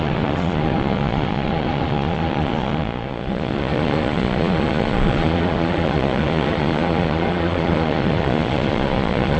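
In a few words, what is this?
aircraft engine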